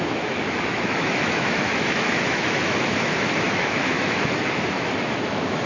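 Upper Ganges (Bhagirathi) river rushing: a loud, steady rush of fast-flowing water.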